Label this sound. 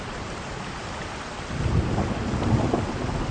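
rain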